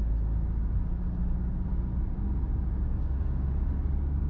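Car driving along at steady speed: a continuous low rumble of engine and road noise with a faint steady engine hum.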